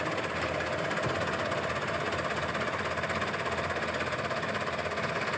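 Diesel engine of a New Holland Dabung 85 tractor running steadily.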